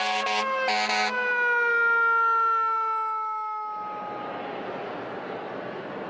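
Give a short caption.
Fire truck siren winding slowly down in pitch.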